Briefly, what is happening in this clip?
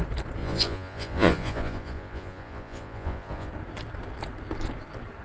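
Close-miked eating sounds: chewing and wet mouth clicks and smacks as rice is eaten by hand, with fingers scraping the leftover grains across a wooden tray.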